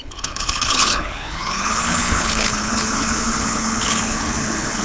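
Mammotion Luba 5000 AWD robot lawn mower resuming its mowing job: a short scraping rustle about half a second in, then its motors spin up with a rising whine and settle into a steady hum with a high hiss.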